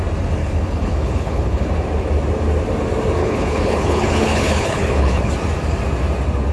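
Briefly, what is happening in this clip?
Heavy vehicle engines running steadily with a deep rumble.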